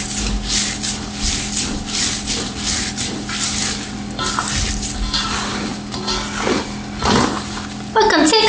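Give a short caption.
Hands rubbing a bulgur çiğ köfte mixture against a dimpled stainless steel tray in repeated kneading strokes.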